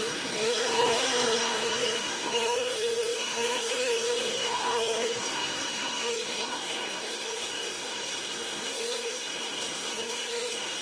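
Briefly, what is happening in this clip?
Eureka Maxima upright vacuum cleaner switched on.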